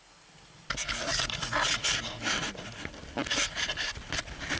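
Handling noise from a small action camera in its case: irregular rubbing and scraping as it is grabbed and turned around, starting about a second in after a quiet moment.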